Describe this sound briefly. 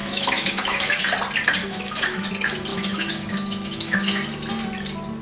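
Water poured from a jug into a metal oven tray, splashing and spreading across the tray around a clay baking dish to make a water bath.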